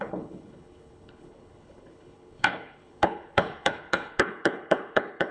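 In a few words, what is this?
chisel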